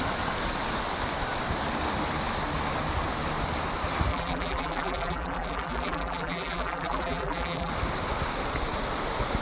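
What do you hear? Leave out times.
Floodwater rushing across a street, a steady loud hiss of running water.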